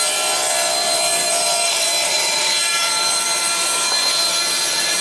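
Table saw running and ripping a plywood panel to square it, the blade set half a tooth above the stock. A steady whine from the blade over the rasp of the cut.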